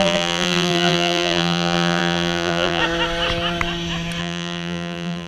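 Small two-stroke strimmer engine on a go-kart, revving high, then dropping to a lower steady pitch about one and a half seconds in and fading away.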